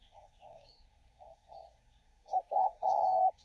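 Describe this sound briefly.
Spotted doves cooing in repeated phrases of several low coos.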